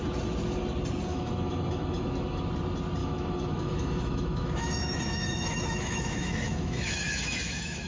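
Freight train of covered hopper cars rolling past, the wheels rumbling steadily on the rails. Twice in the second half a high-pitched wheel squeal rises over the rumble.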